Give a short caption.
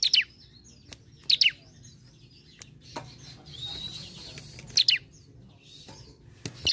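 Bar-winged prinia singing.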